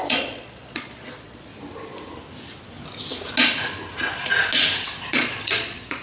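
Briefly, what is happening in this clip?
A metal spoon clinking and scraping against a plate in sharp, scattered clicks as someone scoops and eats porridge. A steady high chirring of crickets runs underneath.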